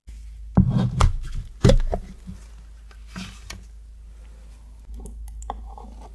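Three sharp knocks of a hard plastic blender jar being handled in the first two seconds, then lighter clicks, and faint scraping as a metal spoon works through thick strawberry sorbet inside the jar near the end.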